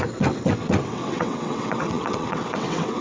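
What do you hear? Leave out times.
Black peppercorns being pounded in a stone mortar with a stone pestle.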